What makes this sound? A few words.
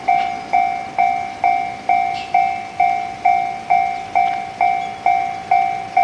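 level crossing bell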